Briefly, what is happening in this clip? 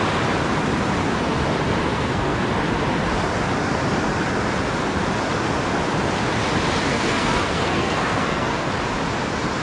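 Ocean surf: waves breaking and whitewater washing up the sand in a steady, even rush of noise.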